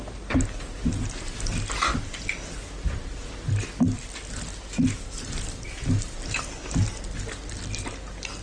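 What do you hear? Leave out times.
Close-miked wet eating sounds of a person chewing rice and mutton curry eaten by hand: irregular lip smacks, moist clicks and chewing noises, with the soft squish of fingers mixing rice.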